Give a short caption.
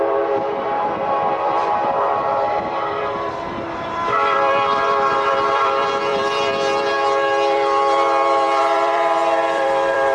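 Norfolk Southern freight locomotives' multi-chime air horn sounding two long blasts.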